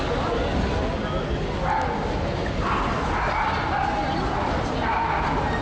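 Busy pedestrian street ambience: passersby talking, with three short high-pitched calls about two, three and five seconds in.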